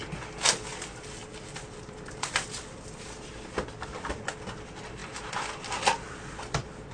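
Cardboard hobby box of Panini Contenders Draft football cards being opened and its foil-wrapped packs handled: scattered crinkles and light clicks of cardboard and foil wrappers. A faint steady hum sits underneath.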